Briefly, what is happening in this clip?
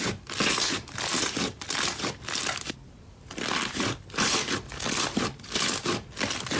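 Hands folding and squeezing a large glossy pink slime, giving quick crackling, squelching pops in three runs with short pauses between.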